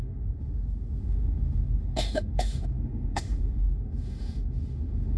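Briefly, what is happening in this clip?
Steady low road and engine rumble of a moving car, heard from inside the cabin.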